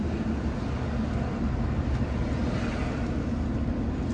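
Steady road and engine rumble heard inside the cabin of a car driving slowly in city traffic.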